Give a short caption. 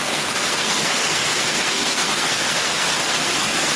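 Steady, even rush of water from a tall, narrow waterfall and the stream below it.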